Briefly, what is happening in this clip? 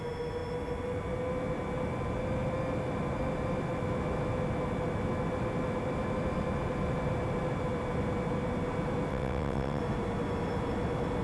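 iFlight DC7 HD FPV quadcopter's brushless motors and propellers whining at a steady pitch, heard close up through the onboard RunCam Split 4's microphone over a rush of air noise.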